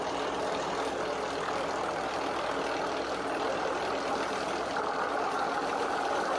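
Mountain coaster cart's wheels rolling along the metal monorail track, a steady rolling whir that grows louder about four and a half seconds in as the cart approaches.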